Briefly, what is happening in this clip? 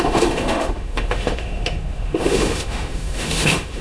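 Small motor parts and a screwdriver being moved and set down on a wooden workbench.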